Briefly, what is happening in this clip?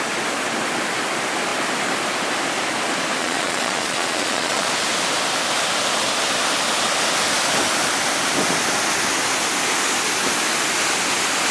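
Fast, turbulent water of a river in flood, rushing steadily.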